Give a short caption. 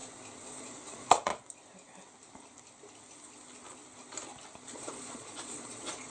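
Light handling of a spoon, bowl and plate.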